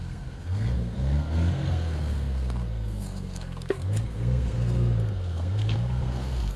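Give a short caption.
Off-road vehicle's engine idling steadily.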